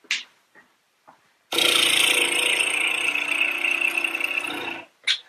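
A steady, machine-like whir, like a small engine, for toy play with a toy dump truck. It starts about one and a half seconds in, holds even for about three seconds, and cuts off abruptly, with a couple of light clicks before and after.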